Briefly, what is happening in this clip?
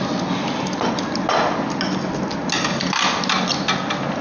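Chopsticks and spoons clinking and knocking against porcelain bowls and a metal serving tray during a meal: scattered sharp clicks.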